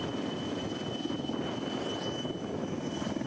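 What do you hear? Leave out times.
Helicopter hovering low overhead, its rotor and turbine running steadily, with a constant high whine over the noise.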